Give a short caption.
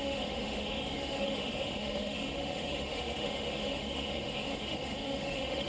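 Small propeller plane's engine droning steadily, heard inside the cockpit.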